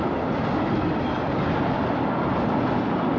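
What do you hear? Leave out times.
Freight train passing close by.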